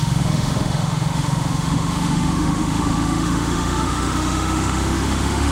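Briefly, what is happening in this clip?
Small motorcycle engine running steadily while riding.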